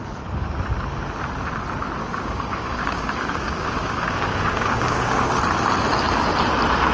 Sound effects > Vehicles
Car driving by. Recorded with a phone on a cold, cloudy day.
car, tire, road